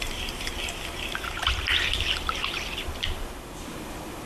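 Silicone spatula stirring yeast into milk in a glass bowl: faint liquid swishing, with a few light ticks, the clearest about one and a half seconds in.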